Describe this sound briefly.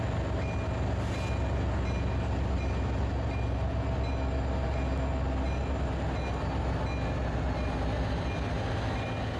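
Freight train passing: the diesel engines of road locomotives, among them a GE ES44AC in Lehigh Valley colours, run with a steady low drone as they roll by, over the rolling noise of covered hopper cars. A thin, steady high wheel squeal sits above it.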